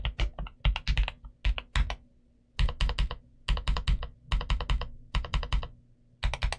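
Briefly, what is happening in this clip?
Mechanical keyboard being typed on, unmodified: a GMK67S with Gateron Glory Ultra Pro Yellow linear switches and Womier double-shot PBT keycaps.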